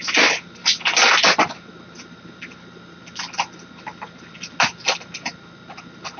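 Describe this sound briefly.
Upper Deck Tim Hortons hockey card pack wrapper crinkling and tearing open.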